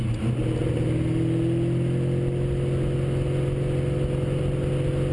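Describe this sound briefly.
Nissan 240SX driving, heard from a camera mounted low on the car's side: a steady engine note under constant road and wind noise.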